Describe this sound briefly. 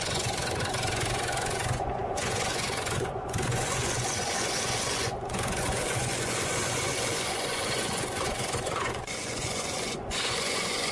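Turning tool cutting into a large log blank spinning on a wood lathe: a continuous rough shearing noise as shavings fly off.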